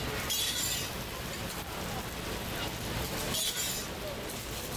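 Metal utensils scraping and clinking on a griddle in three short bursts, about half a second in, around three and a half seconds, and at the end, over a steady background din.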